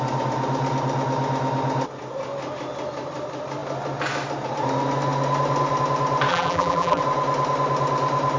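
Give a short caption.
Bernina electric sewing machine stitching through layered cork fabric: a steady motor hum with a fast, even needle rhythm.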